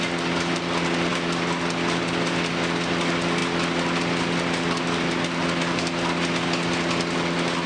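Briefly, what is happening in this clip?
A thickness planer from about 1910 running steadily with a hum of several even pitches.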